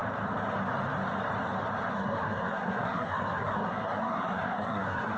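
Steady background noise, an even rumble and hiss with no distinct events.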